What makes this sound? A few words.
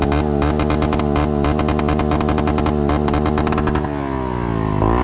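motorcycle engine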